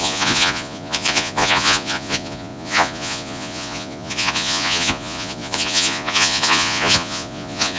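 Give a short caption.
Paper pages of a handmade junk journal being turned one after another: repeated irregular rustles and flaps of paper, over a faint steady hum.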